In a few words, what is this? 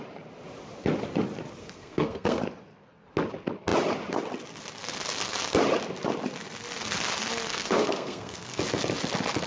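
fireworks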